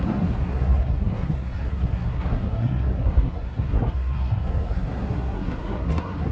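Wind noise on a body-worn action camera's microphone while riding a bike through city traffic, over the steady sound of the traffic around it.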